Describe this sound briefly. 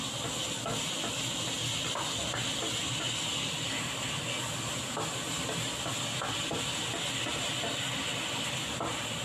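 Diced ham sizzling steadily in a nonstick frying pan.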